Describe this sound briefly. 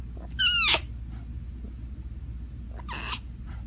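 White tiger cub trying to roar, letting out about eight short, high-pitched squalling calls with pauses between them.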